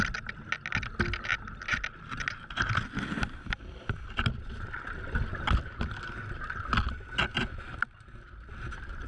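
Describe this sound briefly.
Underwater sound, muffled by a camera housing, of a scuba diver in a tight cave squeeze.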